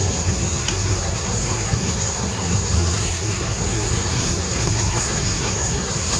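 Forest ambience: a steady high-pitched drone of insects over a low rumble, with a few faint clicks.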